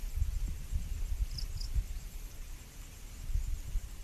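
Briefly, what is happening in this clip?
Outdoor ambience: irregular low rumbling on the microphone.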